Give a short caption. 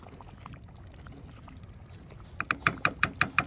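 Curry simmering in a clay pot on a gas stove.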